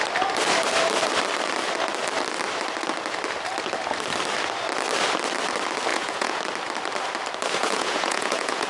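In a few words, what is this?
fireworks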